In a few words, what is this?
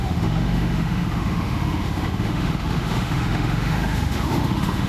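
crowd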